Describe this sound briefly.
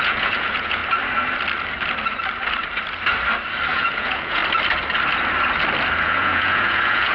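Off-road vehicle driving over a rough dirt track, heard from a camera on its bonnet. The engine rises and falls with the throttle under a steady din of driving noise.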